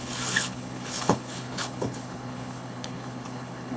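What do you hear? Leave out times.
Oracle cards handled on a table: a few soft clicks and slides as the spread of new cards is worked.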